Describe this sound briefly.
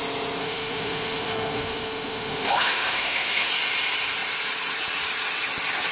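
CNC plasma cutter: a steady machine whine over a hiss of air.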